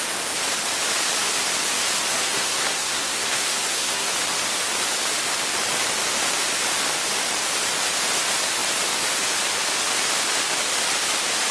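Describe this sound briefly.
A steady, even hiss, brightest in the high end, with no chuffing beat or other rhythm and no change in loudness.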